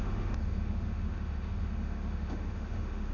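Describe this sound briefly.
Dennis Eagle Elite+ refuse truck's diesel engine running steadily, heard from inside the cab.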